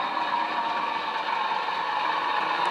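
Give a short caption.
Model railway train running along the track.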